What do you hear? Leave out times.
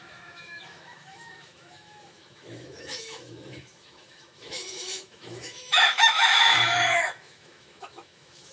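Chickens calling.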